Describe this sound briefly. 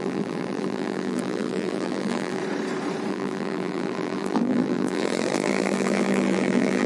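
Vityaz DT-30's 12-cylinder multi-fuel engine running steadily, heard from inside the driver's cab.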